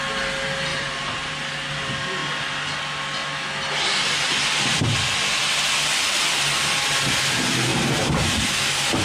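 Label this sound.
hiss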